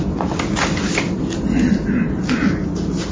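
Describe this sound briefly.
Paper pages of a ring-bound handmade journal being turned by hand: soft rustles and flicks of paper a few times.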